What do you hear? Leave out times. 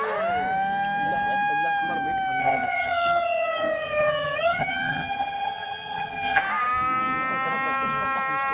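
A handheld megaphone sounding two long, held tones.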